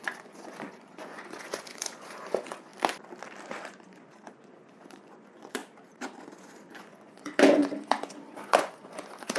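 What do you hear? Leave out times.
A cardboard box and its brown paper wrapping being torn open and crumpled by hand, in irregular crackling, tearing bursts with short pauses in between.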